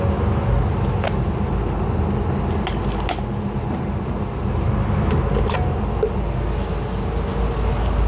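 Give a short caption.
Scattered clinks and scrapes of steel utensils, a spatula against an iron tawa and steel plates, as parathas are stuffed and turned, over a steady low hum.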